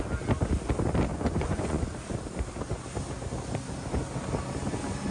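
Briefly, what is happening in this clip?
Wind buffeting the microphone on a fast-moving boat, over the rush of its wake and the boat's motor.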